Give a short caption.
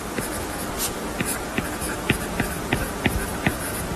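A stylus writing by hand on a tablet's glass screen: a string of faint, irregular taps and ticks as the letters are drawn.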